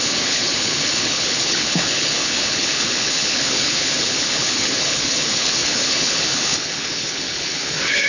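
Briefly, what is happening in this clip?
Steady rush of a shallow stream flowing past.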